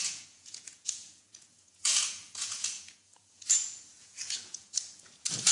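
Small plastic game pieces and number cubes being picked up and set down on a laminated mat: a series of sharp clicks and clatters about a second apart, with a longer clattering shuffle about one and a half seconds in.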